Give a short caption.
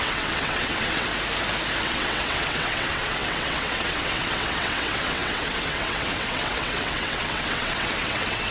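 Steady rain falling: an even, dense hiss of rain on hard ground.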